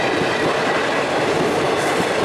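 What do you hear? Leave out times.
Jangipur Express's ICF passenger coaches passing at speed close by.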